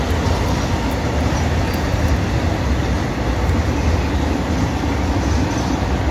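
Intermodal freight train's wagons, loaded with lorry trailers and containers, rolling past at a steady speed: a continuous rumble of wheels on rail.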